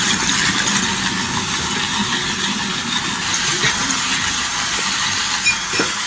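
Battery-powered Sonic Scrubber handheld power brush running, its brush head scrubbing cream cleaner over ceramic wall tiles and grout: a steady, loud motor buzz mixed with bristles rasping on the tile.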